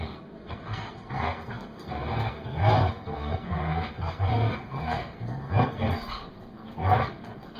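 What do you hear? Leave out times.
Two dogs play-fighting, growling and snarling at each other in irregular bursts throughout.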